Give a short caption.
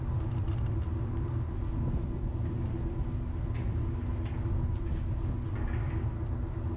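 Steady low rumble of a bicycle riding along a city street: wind and road noise, with a constant hum underneath and a few light clicks or rattles.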